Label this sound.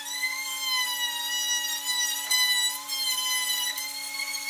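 router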